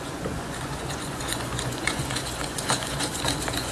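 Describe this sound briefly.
Wire whisk stirring flour into yeast water in a glass bowl.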